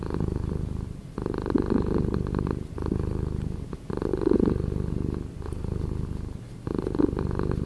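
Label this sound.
cat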